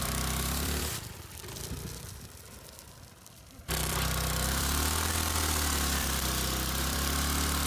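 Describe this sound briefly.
Hero Maestro scooter engine revved hard in repeated surges while its cello-tape-wrapped rear tyre spins on concrete, with a steady hiss from the spinning tyre. The revs drop back briefly several times.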